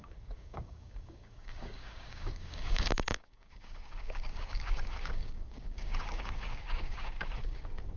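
Water slapping against a bass boat's hull on a choppy lake, with a steady low rumble of wind on the microphone. About two and a half seconds in there is a loud, brief rustle right at the microphone.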